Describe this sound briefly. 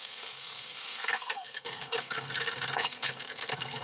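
Vacuum cleaner running with a steady hiss and a thin high whine, its brush nozzle working over the inside of an empty PC case.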